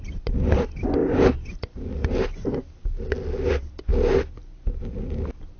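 Ribbed green plastic object rubbed close to the microphone in about six even strokes, one roughly every 0.7 s, with a rasping, zipper-like scrape; the strokes fade away near the end.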